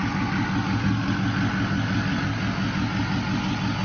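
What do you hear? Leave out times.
Ford 6.0-litre Powerstroke V8 turbodiesel idling steadily.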